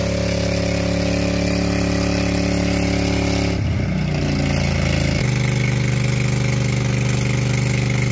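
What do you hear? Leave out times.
Lawn tractor engine running steadily just after being jump-started.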